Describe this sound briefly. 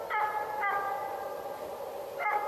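A hunting dog barking: six drawn-out, ringing barks in two runs of three, over a steady background hiss.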